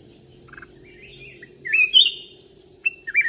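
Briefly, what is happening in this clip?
Black-crested bulbul singing.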